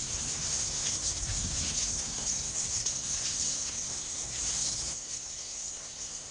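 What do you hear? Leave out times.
Heavy monsoon rain falling steadily onto flooded ground and plants, a constant hiss. It is louder.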